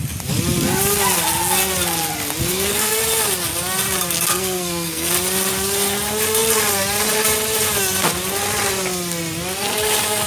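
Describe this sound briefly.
Homemade push mower's 775 DC motor spinning its cutting blade through tall grass, a whining hum whose pitch keeps wavering up and down, with a few sharp ticks.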